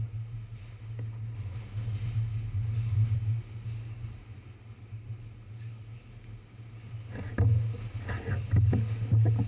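Subway car running on the rails: a steady low hum, with several sharp knocks and rattles in the last couple of seconds.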